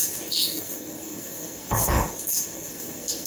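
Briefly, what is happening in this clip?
Hand-turned pineapple corer being twisted down through a pineapple, giving scattered scraping and crunching sounds with a few knocks.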